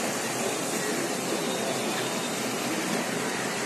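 Steady hiss of oil bubbling in a large iron kadai as beef bondas deep-fry.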